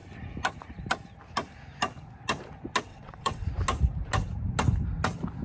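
Hammer striking a wooden pallet frame in an even run of sharp blows, about two a second.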